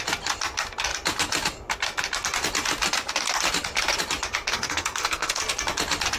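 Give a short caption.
Model F77 mechanical keyboard with buckling-spring keys being typed on: a fast, continuous stream of key clacks, broken by a few brief pauses.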